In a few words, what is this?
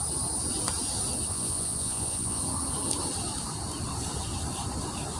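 insect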